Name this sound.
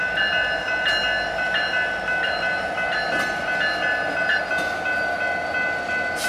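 crossing bell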